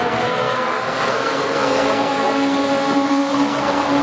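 A pack of Legends race cars with Yamaha motorcycle engines running at racing speed. Several engine notes overlap and slide slightly in pitch as the cars lap.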